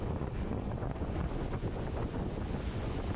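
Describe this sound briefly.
Steady rush of wind on the microphone over the running noise of an LHB passenger train crossing a long rail bridge.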